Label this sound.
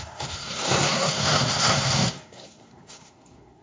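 barrel scraping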